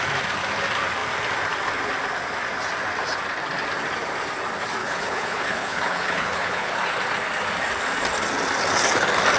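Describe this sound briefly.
Model railway diesel trains running past on the track close by.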